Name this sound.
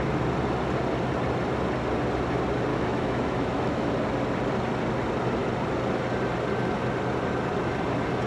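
train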